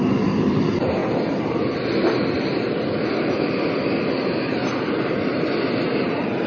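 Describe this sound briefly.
Loud, steady workshop machinery noise from work on a tractor water pump.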